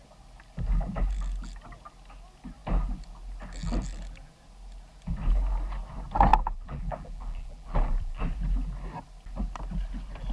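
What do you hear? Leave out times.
Water slapping and knocking against a fishing kayak's hull, with wind buffeting the kayak-mounted camera's microphone.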